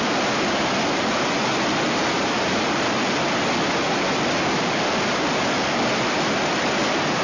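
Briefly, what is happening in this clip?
Loud, steady rush of fast-flowing water.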